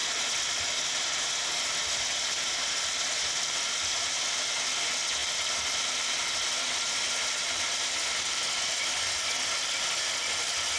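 Steady mechanical whirring with a ratcheting edge from a zipline sky-bike rig as the bicycle runs back along the steel cable.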